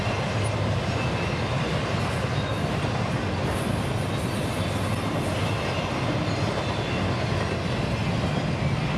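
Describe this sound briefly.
Double-stack intermodal well cars rolling past, their steel wheels on the rails making a steady, unbroken noise.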